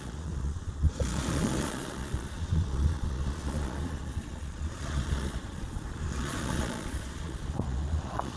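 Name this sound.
wind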